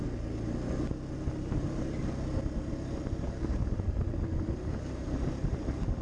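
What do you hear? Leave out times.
ATV engine running steadily while riding along a dirt trail, its pitch rising and falling a little with the throttle.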